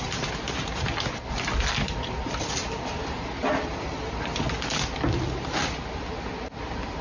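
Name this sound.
plastic bag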